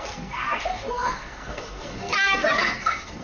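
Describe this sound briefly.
Children's voices chattering and calling out together.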